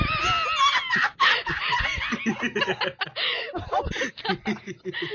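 Loud human laughter in quick, choppy bursts. It opens with a high, squealing voice for the first second or so.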